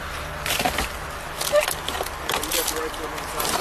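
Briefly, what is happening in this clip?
Scattered knocks, clicks and rustles of a jostled body-worn camera and the wearer's gear, over a low steady hum and faint, indistinct voices.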